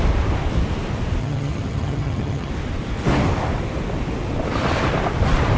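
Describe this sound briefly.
Thunderstorm: a steady, heavy hiss of rain broken by several sharp thunder cracks.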